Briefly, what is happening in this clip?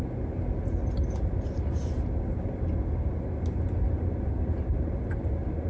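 Steady low hum in a car cabin, with faint scattered clicks and smacks of a mouthful of Frosty eaten off a spoon.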